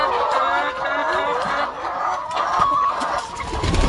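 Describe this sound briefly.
A flock of brown hens clucking and chattering over one another as they crowd a feeding bowl.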